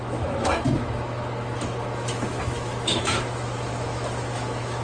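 Light clatter of kitchen things being handled: two pairs of sharp knocks or clinks, about a second in and again about three seconds in, over a steady low hum.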